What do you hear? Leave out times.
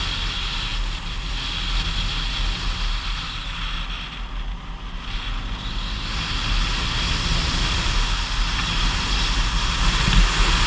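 Steady rush of wind and road noise over a GoPro action camera's microphone on a vehicle climbing a mountain road, with a low engine drone beneath.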